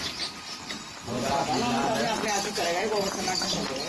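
Indistinct voices of people talking in the background, starting about a second in, with a few faint knocks and scuffs before them.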